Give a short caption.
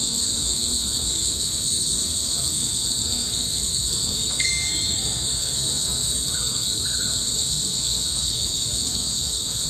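Steady evening chorus of insects, a continuous high trilling in two pitch bands.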